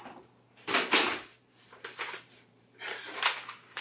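A hotel room door shutting with a thud about a second in, followed by paper takeout bags rustling and being handled.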